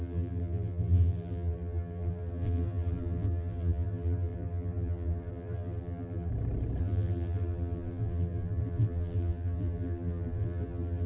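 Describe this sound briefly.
Wooden fishing boat's engine running steadily: a loud, even low drone.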